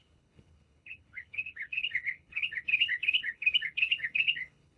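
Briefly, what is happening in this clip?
Yellow-vented bulbul singing.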